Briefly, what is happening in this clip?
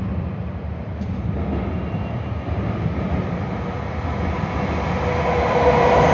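A W7 series Shinkansen train arrives at the platform: a low rumble grows louder as it approaches.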